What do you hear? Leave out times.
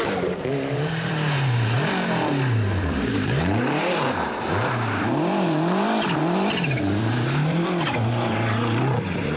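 Rally cars, among them a Porsche 911 and a Lancia Delta Integrale, driven hard in turn on stage.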